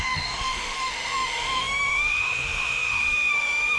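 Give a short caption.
Electric fishing reel winding in line.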